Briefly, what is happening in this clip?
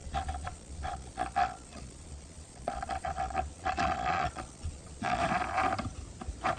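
Sewing machine running in short bursts, stopping and starting over and over, each burst at the same steady motor pitch with rapid needle ticking.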